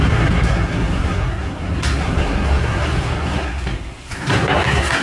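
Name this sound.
sliding door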